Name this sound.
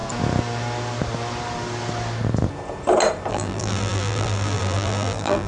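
ratchet wrench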